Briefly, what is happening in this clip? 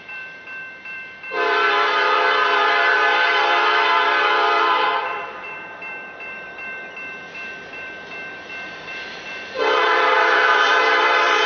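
Norfolk Southern freight locomotive's air horn sounding the grade-crossing signal, long, long, short, long.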